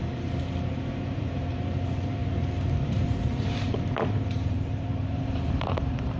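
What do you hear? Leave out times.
Blower fan of an air purifier demo unit running steadily with a hum.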